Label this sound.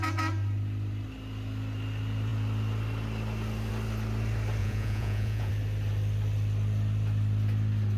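car horn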